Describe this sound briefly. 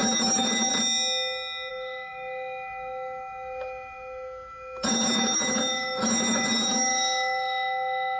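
Phone ringtone.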